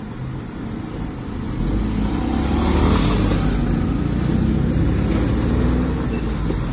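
Car engine and road noise heard from inside the cabin as the car moves off in traffic, growing louder about two seconds in.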